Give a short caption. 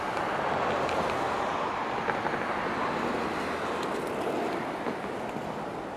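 Jet engine noise from a formation of four F-16 fighter jets flying past: a steady rushing that grows louder and rougher.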